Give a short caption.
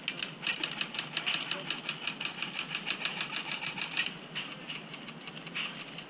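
Airsoft rifles firing rapid full-auto bursts.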